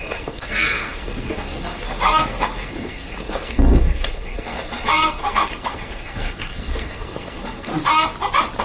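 Chickens clucking in short calls every few seconds, with a single low thump about halfway through that is the loudest sound.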